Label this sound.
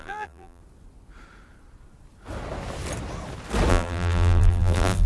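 crying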